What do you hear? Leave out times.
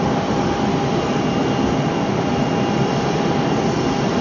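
Bombardier Global 5000 business jet's two rear-mounted Rolls-Royce BR710 turbofans running at taxi power.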